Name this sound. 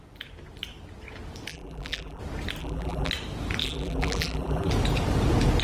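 spoon and bowl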